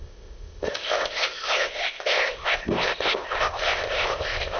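A plastic spatula stirring flour into coconut milk in a plastic bowl: a quick, busy run of scraping and scratching strokes starting about half a second in, with one sharper knock against the bowl about two and a half seconds in.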